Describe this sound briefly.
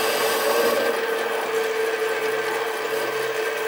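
Sieg SC3 mini lathe running with a steady motor whine while a carbide insert tool skims the diameter of a flywheel held on an arbor.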